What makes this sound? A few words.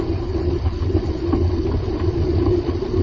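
lathe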